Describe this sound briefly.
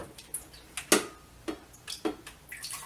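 A few light clinks and knocks as a glass measuring cup is handled.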